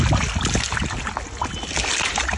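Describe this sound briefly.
Hands digging and squelching through soft, wet mud, with small splashes and wet slaps at irregular intervals.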